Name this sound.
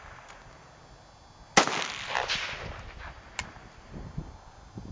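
rifle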